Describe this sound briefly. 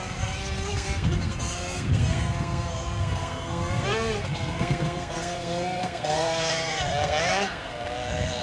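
Dirt bike engine heard at a distance, revving up and down as it rides the track, its pitch climbing and dropping again and again through gear changes.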